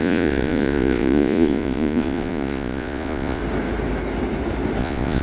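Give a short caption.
A departing passenger train's coaches rolling away over the station tracks and points, the wheels clicking over rail joints.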